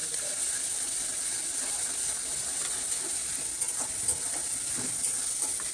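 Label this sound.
spoon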